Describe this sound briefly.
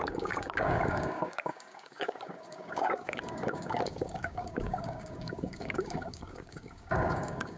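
Sea water gurgling and sloshing around the camera during a spearfishing dive, in irregular surges with many sharp clicks and knocks.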